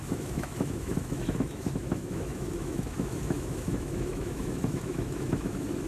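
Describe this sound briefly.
Diamond DA42 Twin Star's twin engines heard from inside the cabin on a landing approach.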